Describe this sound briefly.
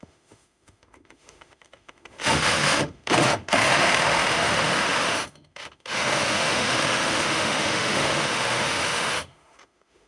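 Power tool working wood in several runs.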